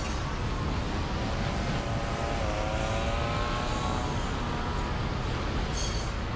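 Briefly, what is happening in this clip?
Steady wind rush and road noise on a car-mounted camera's microphone as the car drives along.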